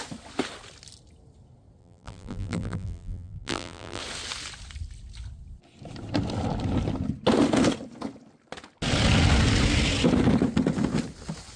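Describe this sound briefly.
Glass bottles and jars breaking: a series of separate crashes of shattering glass.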